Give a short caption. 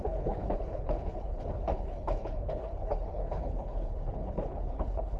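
Durango & Silverton narrow-gauge train rolling along the track: a steady rumble with frequent irregular clacks and rattles from the wheels and cars.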